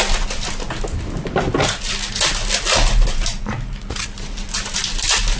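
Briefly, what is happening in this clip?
Upper Deck Ice hockey card packs being torn open and their wrappers crinkled, a continuous run of crisp crackles and rips, with cards handled between.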